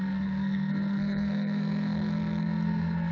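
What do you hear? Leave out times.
Mitjet race car's engine heard from inside the cockpit, held in fourth gear at speed.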